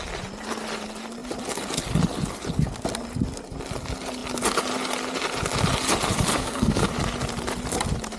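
Extreme Bull Griffin electric unicycle's hub motor humming steadily under load on a steep dirt climb. Its street tire crunches and knocks irregularly over ruts and loose stones, loudest a couple of seconds in and again near the middle.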